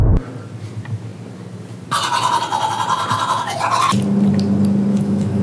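Toothbrush scrubbing teeth in a quick run of rapid strokes lasting about two seconds, followed by a steady low hum.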